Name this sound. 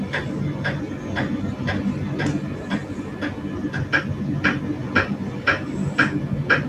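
clock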